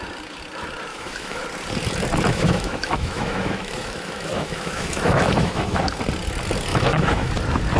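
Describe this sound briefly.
Commencal Meta V4.2 mountain bike descending a rough dirt trail: tyres rolling over dirt with many short knocks and rattles from the bike over bumps, and wind buffeting the microphone.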